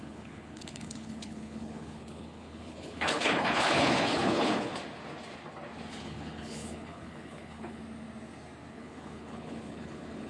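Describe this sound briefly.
Hyundai 170W wheeled excavator's diesel engine and hydraulics running steadily under load while its bucket digs into broken quarry stone, with scattered knocks of rock.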